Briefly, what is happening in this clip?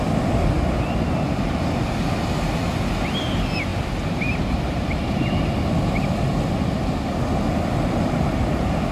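Small waves breaking and washing up a sandy beach: a steady rush of surf.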